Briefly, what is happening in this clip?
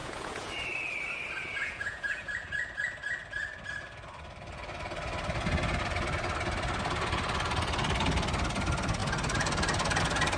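Engine running steadily.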